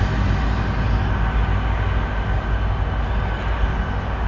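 Steady low rumble of outdoor background noise on the camera microphone, cut off completely for a split second at the start by an edit.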